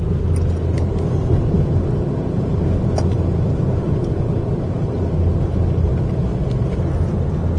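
Steady low rumble of a car driving, heard from inside the cabin, with a light click about three seconds in.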